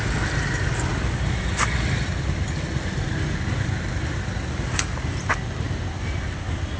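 Steady low outdoor background rumble, with three short sharp clicks about one and a half, four and a half and five and a half seconds in.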